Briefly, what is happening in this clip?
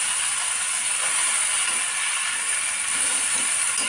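Kangkong (water spinach) hitting a wok of hot oil and browned garlic over high heat, setting off a loud sizzle that starts suddenly and holds steady, easing slightly.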